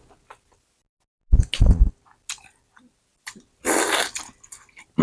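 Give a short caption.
Close-miked mouth sounds of a person eating Cajun-buttered corn on the cob: scattered wet smacks and clicks of chewing, with a few short hummed "mm" sounds of enjoyment.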